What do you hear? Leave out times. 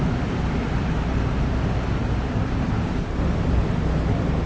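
Steady low rumble of a ferry's engines under way, with an even rush of water and wind noise over it.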